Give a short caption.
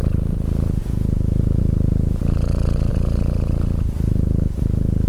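Domestic cat purring, faint and steady.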